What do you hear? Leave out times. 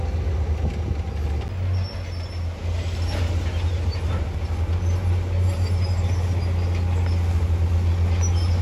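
Bulldozer's heavy diesel engine running under load, a deep steady drone that eases for a moment a few times, with scattered metallic knocks and clanks from the machine at work.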